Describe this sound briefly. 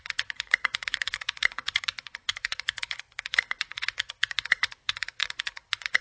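Fast, continuous typing on a Helix Lab AARU 65, a gasket-mounted keyboard with an aluminium plate and 45 g switches in nylon housings with nylon stems.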